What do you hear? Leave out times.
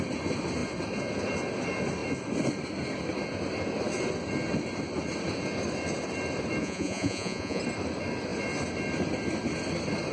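Freight train's tank cars rolling past at close range: a steady rumble of steel wheels on the rails, with some clickety-clack.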